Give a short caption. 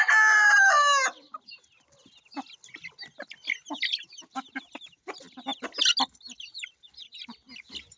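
Chickens.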